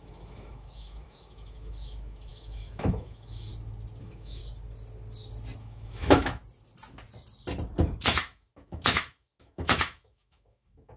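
Pneumatic nail gun firing nails into pine battens on a frame: a knock about two and a half seconds in, then a run of five sharp cracks from about five and a half seconds in, over a low hum that stops at the first crack.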